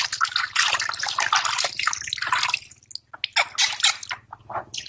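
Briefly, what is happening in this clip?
Water splashing and trickling in a plastic basin as hands scoop it over a baby monkey being bathed.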